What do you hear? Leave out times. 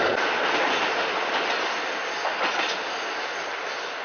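JR Central KiHa 85 series two-car diesel multiple unit passing through a station without stopping.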